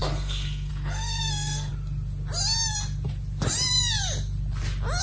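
A kitten meowing over and over: four high-pitched meows, each rising and then falling in pitch, about a second and a half apart.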